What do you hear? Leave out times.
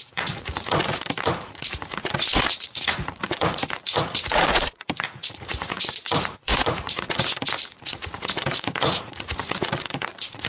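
Dense, irregular crackling and popping like a wood campfire.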